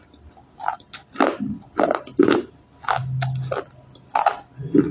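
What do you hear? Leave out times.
Dry slate pencils being bitten and chewed.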